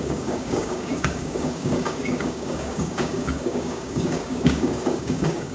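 Front-loading washing machine drum turning through a wash, soapy water sloshing, with irregular knocks as Birkenstock sandals tumble and drop against the drum.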